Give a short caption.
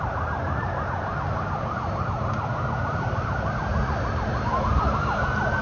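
Police sirens of a vice-presidential motorcade wailing as it passes, several sirens overlapping in rising-and-falling sweeps over the low rumble of vehicle engines.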